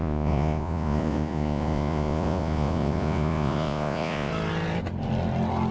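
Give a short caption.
Car engine heard from inside the cabin while accelerating on the freeway.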